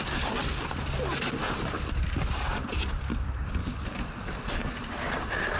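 Mountain bike rolling down a rocky dirt trail: knobby tyres running over dirt and stones, with frequent knocks and rattles from the bike, picked up close on the handlebars.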